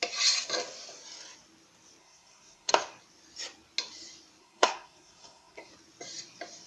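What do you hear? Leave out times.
Wooden spatula stirring broccoli in a pan.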